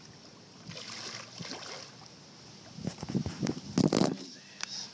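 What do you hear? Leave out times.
Water sloshing and splashing.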